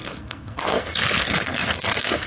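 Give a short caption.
Foil blind bag crinkling and tearing as it is opened by hand.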